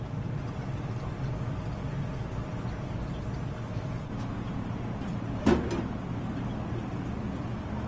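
Eel fillets sizzling and crackling on a wire rack under a gas broiler, over a steady low hum. A sharp knock about five and a half seconds in.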